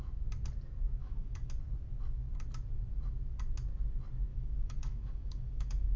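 Computer mouse clicking as digitizing points are placed: sharp clicks about once a second, often in quick pairs, over a steady low hum.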